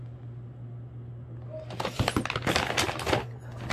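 Plastic dog-treat pouches crinkling as they are handled, in a dense burst that starts about two seconds in and lasts about a second and a half, over a low steady hum.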